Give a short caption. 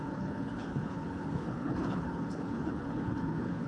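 Seoul Line 1 rheostat-controlled electric train running at speed, heard from inside the carriage: a steady rumble of wheels on rail with a hum from the running gear and a few faint clicks.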